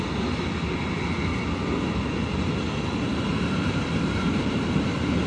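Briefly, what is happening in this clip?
Freight train of empty flat wagons rolling past behind a Siemens Vectron electric locomotive.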